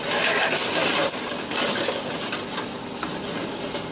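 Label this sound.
circuit board handling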